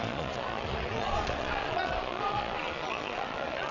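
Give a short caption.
Indistinct voices calling out across the hall.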